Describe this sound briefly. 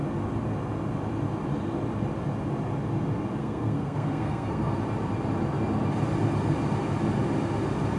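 Flour mill machinery running, a steady low rumble, heard as a film soundtrack over a hall's loudspeakers.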